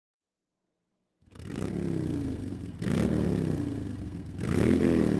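Ford F-150 pickup's engine being revved three times, each rev climbing quickly and then falling away. The sound cuts in suddenly about one and a half seconds in, after near silence.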